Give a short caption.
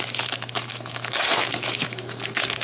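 A foil trading-card pack wrapper crinkling as it is torn open by hand.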